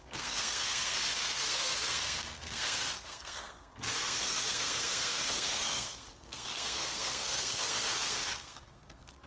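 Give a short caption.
Traxxas TRX-4 radio-controlled crawler's motor and gears whirring in repeated throttle bursts, its tyres spinning and churning in dry leaves and snow as it sits stuck.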